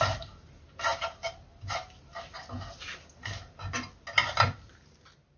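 A wooden spatula and chopsticks tossing sticky, sauce-coated shredded dried squid in a frying pan. It makes a quick, irregular run of short scrapes and squelches against the pan, which stops shortly before the end.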